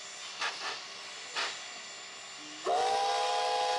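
Class 52 steam locomotive standing in steam, with a steady hiss and two short puffs of steam in the first two seconds. A little under three seconds in, its steam whistle starts: a loud, steady chord of several notes that is still sounding at the end.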